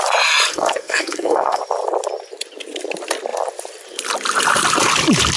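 Shallow muddy water splashing and sloshing as hands work through it, with many small clicks and a louder burst of splashing near the end.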